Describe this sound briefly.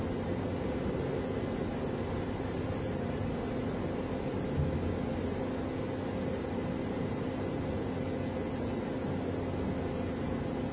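Diesel engine of a Komatsu wheel loader running steadily under work, a constant hum with two brief knocks.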